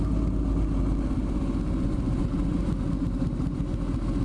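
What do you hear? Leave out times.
Suzuki V-Strom 650's V-twin engine running under way on the road, steady and loud, its pitch slowly rising and falling with the throttle, over a heavy low rumble.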